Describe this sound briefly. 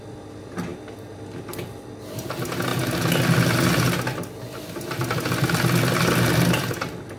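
Industrial flatbed sewing machine stitching fabric in bursts.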